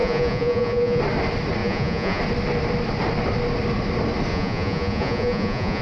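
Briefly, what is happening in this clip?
Meitetsu Hiromi Line train running between stations, heard from inside the carriage: a steady rumble of wheels on rail.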